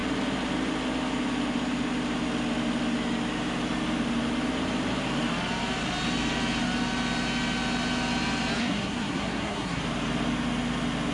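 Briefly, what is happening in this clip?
Wood-Mizer LT35 portable band sawmill running under load, its bandsaw blade cutting through a large Douglas fir log.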